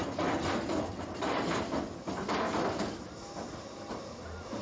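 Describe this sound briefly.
Pile-foundation construction machinery.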